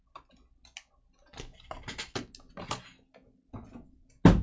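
Cardboard trading-card box and foil-wrapped pack being handled, giving a scatter of light clicks and rustles. A sharp thump about four and a half seconds in is the loudest sound.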